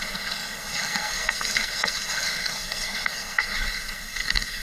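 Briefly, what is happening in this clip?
Mountain bike rolling over a bumpy grass and dirt singletrack, with a steady hiss of tyres and drivetrain. Sharp knocks and rattles come as it hits bumps.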